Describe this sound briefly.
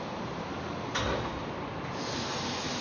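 Cincinnati Lamb FTV5 five-axis machining centre running steadily during an automatic tool change at its spindle head.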